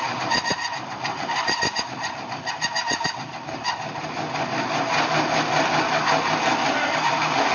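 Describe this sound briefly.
Power drill spinning a hole saw through a metal plate about an eighth of an inch thick.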